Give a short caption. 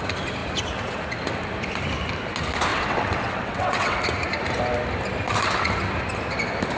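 Badminton rackets striking a shuttlecock in a doubles rally.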